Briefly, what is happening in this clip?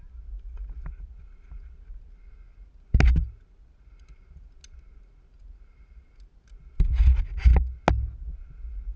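Climbing rope and gear scraping, rubbing and clinking against the tree trunk as a climber shifts on the rope, picked up by a helmet-mounted camera, with a steady low rumble.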